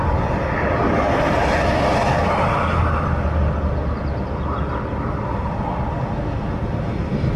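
Traffic on a multi-lane ring road: a steady rush of tyres and engines with a low rumble, swelling as a vehicle passes about one and a half seconds in.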